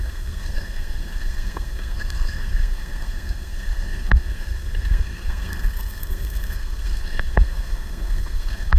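Sea kayak paddled slowly on calm water: a low steady rumble with quiet water sounds, broken by a few sharp knocks, the loudest about four seconds in and two more near the end.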